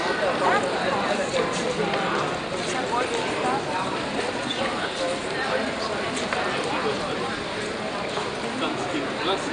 Hühnermarkt, Frankfurt am Main, Deutschland - 14th of August 2018 Teil 3
Third part of the walk through the newly built and contested area of the 'old town' in Frankfurt. A guide is talking about reconstruction as a technique or rebuilding an area - the churchbells are tolling, people talking about old and new, about the underground, some construction workers are discussing about doors and if they are open or closed. All recordings are binaural.